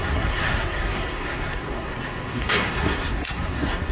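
Battlefield ambience from a film soundtrack. A low rumble eases off about one and a half seconds in, and a single sharp crack rings out near the end, with a fainter click shortly before it.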